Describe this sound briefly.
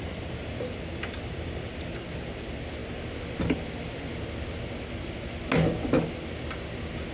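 A few sharp clicks and knocks of metal being handled on the Shopsmith's belt drive as the V-belt and pulley are shifted by hand.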